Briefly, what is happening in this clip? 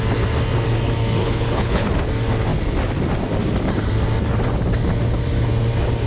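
Four-wheel ATV buggy's engine running while riding, its pitch rising and falling repeatedly with the throttle, with wind noise on the microphone.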